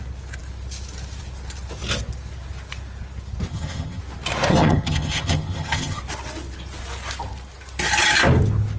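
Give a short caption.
A 34-gallon steel pickup fuel tank being dragged out over wooden 2x4 boards by hand.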